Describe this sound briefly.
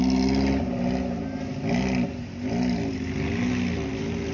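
Small off-road 4x4's engine revving under load as it crawls through thick scrub.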